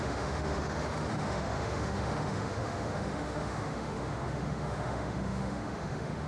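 Sightseeing boat underway: its engine runs with a steady low hum under a constant rush of wind and water noise.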